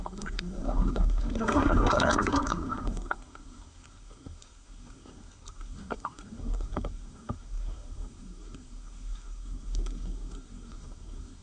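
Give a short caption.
Underwater sound.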